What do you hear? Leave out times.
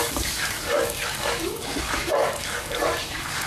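Cumin and red chilli powder sizzling in hot desi ghee in a kadai for a tadka, while a spatula stirs and scrapes around the pan in several strokes.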